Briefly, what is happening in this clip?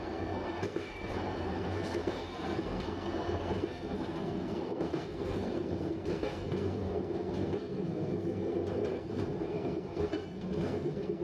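Railway passenger coach running along the track: a steady rumble from the wheels on the rails, with clicks as the wheels cross rail joints.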